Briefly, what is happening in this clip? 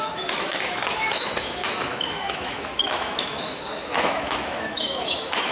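Badminton doubles rally on a wooden gym floor: rackets striking the shuttlecock again and again with sharp clicks, and sneakers squeaking in short high chirps as the players move, over a murmur of voices in the hall.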